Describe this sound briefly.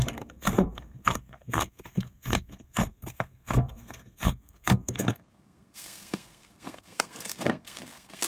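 Slime being squeezed and pressed by hand, giving dense crackling pops and squelches as the air trapped inside bursts.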